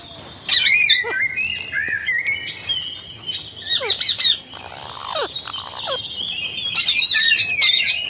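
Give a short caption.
Indian ringneck (rose-ringed) parakeets chirping and chattering: quick rising and falling chirps and short squawks that come in busy bunches with brief pauses between them.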